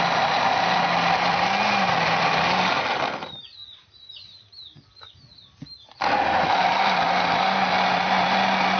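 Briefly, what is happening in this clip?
Moulinex countertop blender running, blending chopped coconut with water into a milky slurry.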